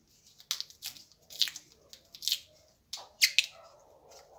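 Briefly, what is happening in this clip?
Clear plastic strip crinkling and crackling as it is stretched and wound tightly around a mango stem cutting to seal it for rooting.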